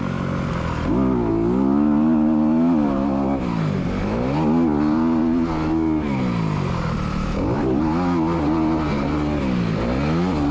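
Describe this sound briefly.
Dirt bike engine heard up close from the bike, revving up and dropping back over and over as the rider works the throttle through the track.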